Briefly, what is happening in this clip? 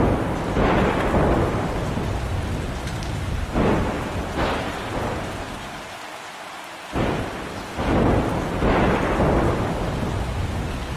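Steady rain with thunder: sharp cracks that roll off into rumbles come in groups.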